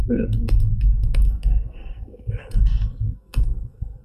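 Computer clicking: several sharp clicks in quick succession about a second in, and one more near the end, as the screen is navigated to another page.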